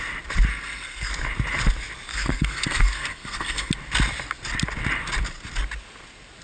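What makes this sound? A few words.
skis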